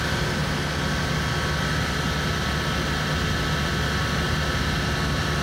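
Combustion blower fan of a Lochinvar Power-Fin water heater running steadily, a low hum with a thin high whine over it, the heater held in service mode.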